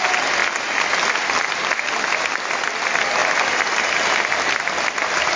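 Football stadium crowd applauding, thousands of fans clapping steadily, with one fan's claps close by.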